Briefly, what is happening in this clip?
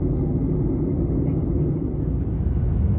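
Steady airliner cabin noise in flight: the engines and rushing air heard from a window seat.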